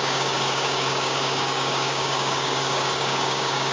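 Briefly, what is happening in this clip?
Helicopter in flight heard from inside the cabin: a steady drone of engine and rotor with a constant hum.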